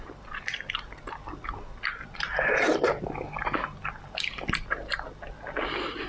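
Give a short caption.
Close-miked chewing and biting of slippery, freshly prepared seafood, with many small wet clicks and smacks of the mouth and a few breathy sucking sounds.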